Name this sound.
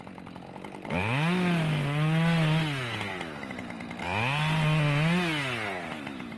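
chainsaw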